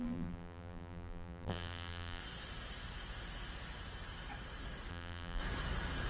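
HIAC 8011+ liquid particle counter depressurizing after its sample run. A steady hum stops, then a sudden loud hiss of venting air starts, with a high whistle that slowly falls in pitch as the pressure bleeds off.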